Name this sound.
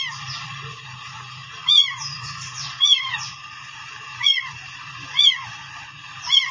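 kitten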